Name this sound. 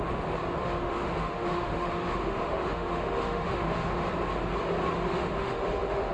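subway train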